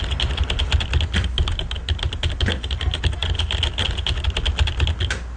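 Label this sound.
keyboard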